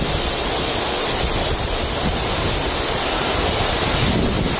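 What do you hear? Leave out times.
Waterfall rushing steadily as heavy water pours over rock, with wind buffeting the microphone.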